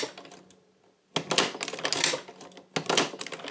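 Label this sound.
sewing machine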